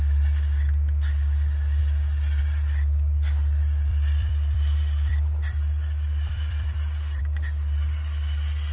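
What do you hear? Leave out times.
Steady low hum with a faint hiss over it.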